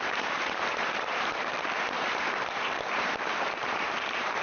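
Audience applauding, many hands clapping in a dense, steady round.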